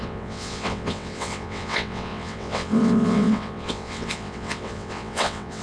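A paper sticker sheet handled while a sticker is peeled off, with a few sharp clicks of the paper, the loudest near the end. About two and a half seconds in, a person hums a short, steady 'mm'.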